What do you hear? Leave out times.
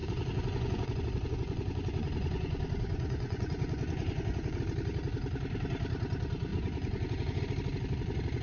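Small engine of a motorized outrigger fishing boat (bangka) running steadily while the boat is under way on choppy sea.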